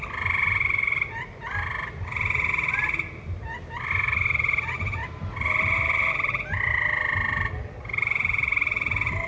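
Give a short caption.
A chorus of tree frogs calling.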